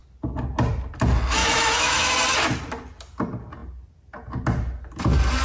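Cordless impact driver running twice in short bursts, about a second and a half each, driving a switch's mounting screws into a plastic electrical box, with a few light knocks in between.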